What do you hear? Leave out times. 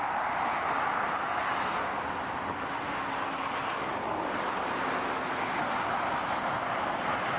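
Motorway traffic passing below: tyre noise and engines of lorries and cars, a continuous rush that swells as each vehicle goes by.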